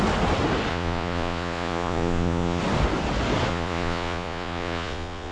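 Wind buffeting the microphone in a steady low rumble, over the wash of small waves breaking on a beach.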